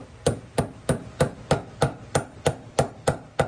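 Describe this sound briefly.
Small hammer tapping a universal joint's needle-bearing cup square into an axle yoke.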